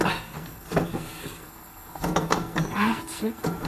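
Metal clinks, knocks and scraping from hand work on a quad's rear axle and sprocket assembly, in a few separate bursts with a busier run of sharp clicks past the middle.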